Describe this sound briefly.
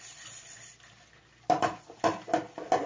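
Kitchen tap running a thin stream into a stainless steel sink while dishes are scrubbed with a soapy sponge.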